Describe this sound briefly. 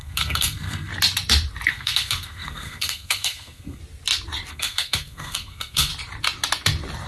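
A rubber brayer rolling acrylic paint out across a gel printing plate: a dense, irregular run of small clicks and crackles.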